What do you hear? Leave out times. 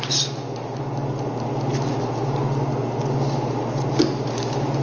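Knife trimming silver skin from a sirloin tip of venison on a stainless steel table: soft cutting with a few sharp clicks of the blade or trimmings against the steel. A steady low hum runs underneath.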